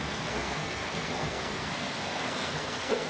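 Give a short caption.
Floodwater rushing down a narrow cave canyon passage.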